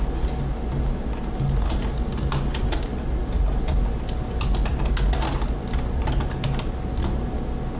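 Typing on a computer keyboard: irregular runs of key clicks, thickest in the middle of the stretch, over a steady low hum.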